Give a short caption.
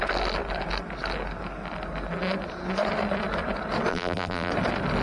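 Irregular clicks, knocks and rattles from a bicycle being ridden.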